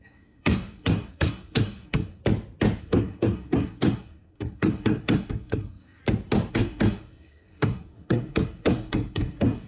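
Claw hammer striking a sandal's footbed over and over, about three blows half a second in four runs with short breaks. The blows drive a freshly glued new rubber sole onto the sandal, which rests on wooden decking.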